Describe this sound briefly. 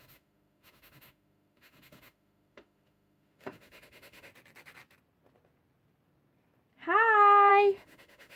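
Nail file rubbing back and forth over acrylic stiletto nails, in short passages of strokes with gaps between them.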